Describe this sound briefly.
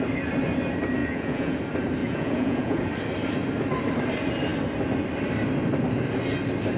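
BNSF freight train rolling steadily past, a continuous loud rumble with the wheels clicking sharply over the rails throughout.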